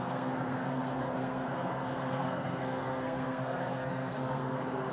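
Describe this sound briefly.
A steady, unchanging machine hum: several held tones over a hiss.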